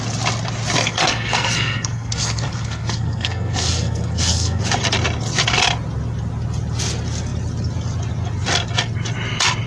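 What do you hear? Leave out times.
Plastic DVD cases being handled: irregular clicks, snaps and scrapes as a disc is pressed off the centre hub and cases are opened, shut and shuffled. A steady low hum runs underneath.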